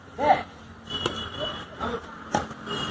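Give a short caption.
Badminton rackets striking a shuttlecock in a rally: several sharp, irregularly spaced hits.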